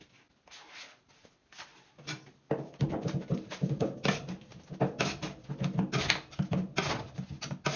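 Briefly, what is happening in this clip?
A single bell-like ding rings out and fades.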